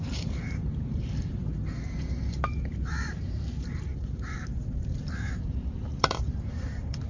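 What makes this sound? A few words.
crow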